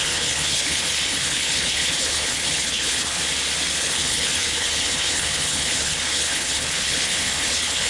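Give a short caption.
Belt grinder running on a 120-grit belt with a steel bowie blade pressed against it, a steady loud hissing grind.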